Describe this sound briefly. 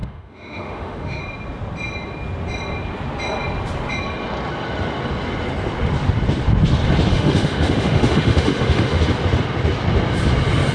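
Diesel-hauled passenger train passing close.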